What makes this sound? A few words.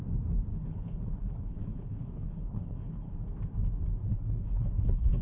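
car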